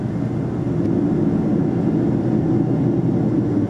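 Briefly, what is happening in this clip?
Boeing 777-200ER engine drone heard inside the cabin, a steady low hum and rush at low thrust while the airliner taxis.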